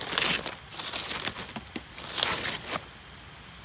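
Dry leaf litter and dead stems rustling and crackling in three short bursts as they are disturbed by hand.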